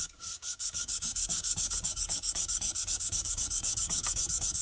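Steel plane iron from a Stanley 9 1/4 block plane rubbed rapidly back and forth on sandpaper laid on a flat plate, lapping its back flat. The gritty strokes come about nine a second, with a brief pause just after the start, and stop at the end.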